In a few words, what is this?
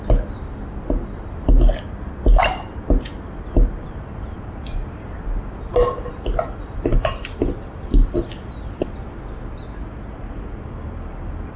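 spoon and bowl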